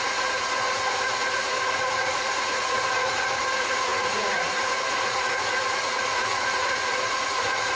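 Electric stand mixer with a beater blade running steadily while it mixes soft yeast dough for cinnamon rolls: an even motor whine over a hiss.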